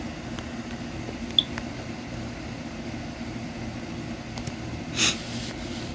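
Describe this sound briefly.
Low steady hum of room noise.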